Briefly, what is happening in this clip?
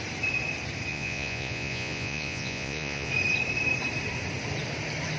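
Steady outdoor background noise with a low rumble underneath, and a few short, high, thin calls from a small animal.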